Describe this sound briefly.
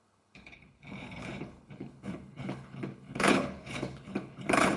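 Hand hacksaw cutting metal stock clamped in a vise.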